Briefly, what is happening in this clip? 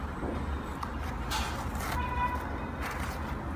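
Steady low background rumble.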